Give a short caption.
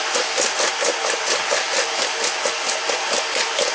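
Sliced potatoes tumbling and knocking against the inside of a speckled enamelware bowl as it is tossed to coat them in butter and seasoning.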